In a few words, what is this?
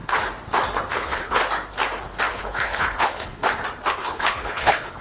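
clapping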